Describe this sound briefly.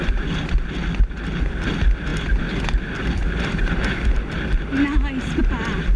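A pony's hooves beating a regular rhythm on a dirt track, heard from the saddle, with a steady low rumble on the microphone.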